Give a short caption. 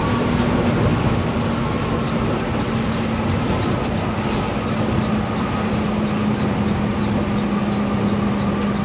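Intercity coach on the road: steady engine and tyre noise.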